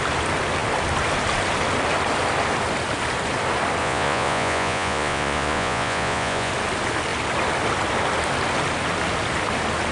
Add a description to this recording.
River bend with rapids, occasional traffic on distant metal bridge.